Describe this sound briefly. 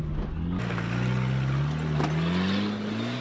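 Land Rover Discovery 300Tdi's 2.5-litre four-cylinder turbodiesel pulling hard under load up a steep rocky climb.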